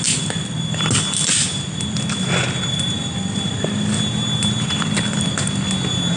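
Dry twigs and kindling snapping and cracking at a small smoking campfire as it is fed: several sharp snaps in the first second and a half, then fainter ticks and rustling.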